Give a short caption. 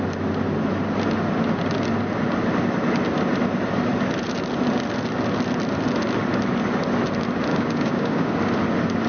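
Car interior noise while driving in heavy rain: the engine and the tyres hissing on the wet road, with rain striking the windshield.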